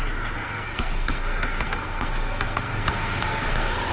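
Stylus scratching and tapping on a tablet screen during handwriting: a scatter of faint, sharp clicks at irregular intervals over a low, steady background hum.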